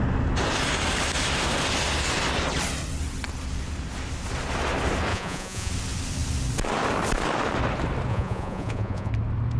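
Two Super Color Masclet firecrackers with preburners going off: the burning preburner gives a loud hiss, then two sharp bangs about half a second apart a little after halfway.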